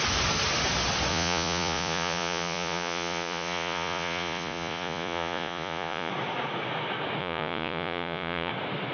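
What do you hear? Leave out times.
Container wagons of a freight train rolling past close by at speed: a steady rumble and hiss of steel wheels on the rails.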